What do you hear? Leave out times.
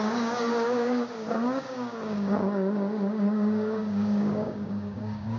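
Group A 2-litre class race car's engine revving hard, its note climbing and dropping again and again as it accelerates, brakes and shifts through a cone slalom.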